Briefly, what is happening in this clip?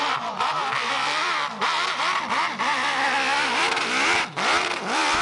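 Dirt bike engines revving hard on a steep hill climb, their pitch rising and falling rapidly with the throttle as the rear wheel spins in the dirt.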